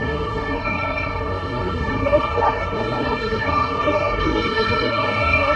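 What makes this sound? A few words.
siren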